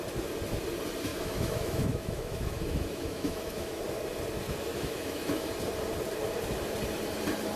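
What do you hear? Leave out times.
SNCF TGV Duplex double-deck high-speed train passing close by, with a steady rolling noise of its wheels on the rails.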